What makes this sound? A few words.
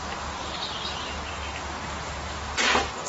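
swish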